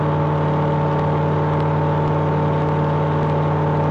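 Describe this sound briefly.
Flight Design CTSW's Rotax four-cylinder engine and propeller droning steadily, heard inside the cockpit.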